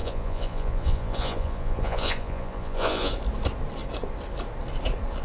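Close-up eating sounds of a mouthful of thick ramen noodles: quiet chewing with small wet mouth clicks, and a few louder, brief mouth noises about one, two and two and a half seconds in.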